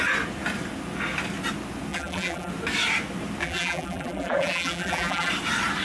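A metal fork stirring and scraping a runny egg-yolk and chicken-stock mixture around a stainless steel frying pan. The tines scrape the pan in short, irregular strokes, with one louder scrape about four and a half seconds in.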